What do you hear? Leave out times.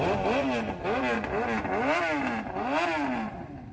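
Sport motorcycle engines idling, with riders blipping the throttles again and again so the revs rise and fall in quick surges.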